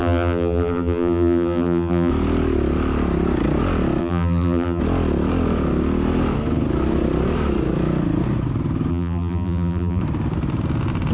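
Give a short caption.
Enduro dirt bike engine running under load on a steep rocky climb, its pitch rising and falling repeatedly as the throttle is worked on and off.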